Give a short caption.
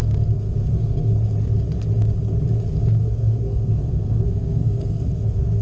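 Steady low rumble of wind buffeting a GoPro's microphone and gravel-bike tyres rolling over a dirt road.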